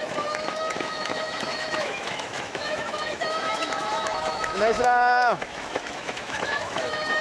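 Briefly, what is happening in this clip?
Roadside spectators calling out drawn-out cheers to passing marathon runners.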